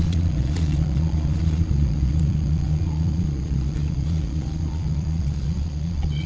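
Outdoor forest ambience: a steady low rumble on the microphone with a faint steady high insect hum and a few soft clicks. A short, evenly repeated high chirping starts near the end.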